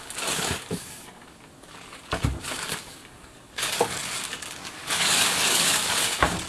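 Clear plastic bag crinkling as it is pulled off a sewing machine, in a short burst at first and again, louder and longer, in the second half, with a couple of light knocks.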